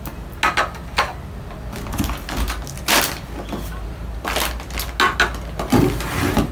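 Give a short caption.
Metal milk cans and packaged cartons handled in a cardboard box: a string of separate sharp knocks and clinks as cans are set down and moved.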